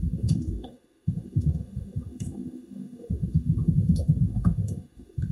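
Typing on a laptop keyboard, picked up through the lectern: irregular quiet key clicks over dull low thuds, in short runs with brief pauses, the first about half a second in.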